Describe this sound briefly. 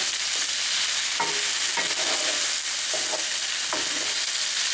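Sliced onion, carrots and green peppers sizzling in oil in a nonstick frying pan while a wooden spoon stirs them, scraping and knocking against the pan several times.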